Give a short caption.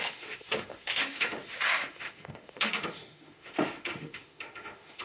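PEX plastic pipe being pulled off its coil on a rotating stand: uneven scraping and rustling as the pipe slides off the coil and over its plastic wrap, with short sharp clacks.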